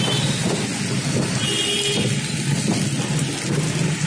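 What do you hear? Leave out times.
Heavy rain falling on a car's roof and windows, many separate drops ticking against the body, heard inside the cabin over the car's steady low engine and road noise.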